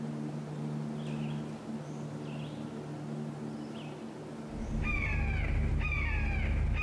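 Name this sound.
hawk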